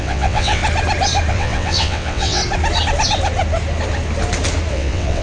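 Pigeons cooing: a rapid run of short repeated notes lasting about three seconds, with scattered higher bird chirps over it.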